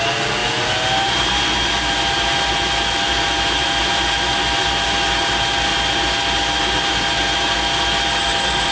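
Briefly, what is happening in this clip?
Metal lathe running with its chuck spinning while the cutting tool feeds into the workpiece to cut an O-ring groove.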